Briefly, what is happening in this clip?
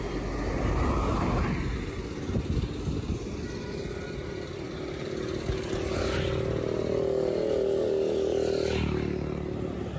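Street traffic: motor vehicles running and passing under a steady low rumble. Several passes swell and fade.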